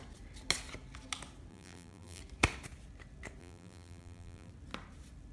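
Lenormand cards being dealt onto piles on a cloth-covered table, with a handful of sharp clicks and taps as cards are put down and squared. The loudest come about a half and two and a half seconds in.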